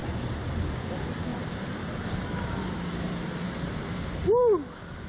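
Steady rushing air noise on the microphone of a Slingshot ride's onboard camera as the capsule swings, with a low rumble underneath. About four seconds in, the rider lets out one short, rising-and-falling vocal cry.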